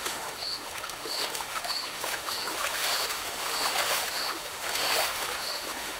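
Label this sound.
surf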